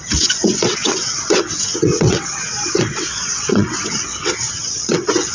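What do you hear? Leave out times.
Teflon thread-seal tape being pulled off its spool and wound by hand around the plastic threads of a water-tank connector: irregular small clicks and rubbing.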